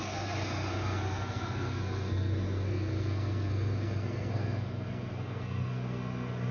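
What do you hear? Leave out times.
Diesel engines of heavy cargo trucks running as they drive past close by, one after another, a steady low engine drone that shifts in pitch as each truck goes by.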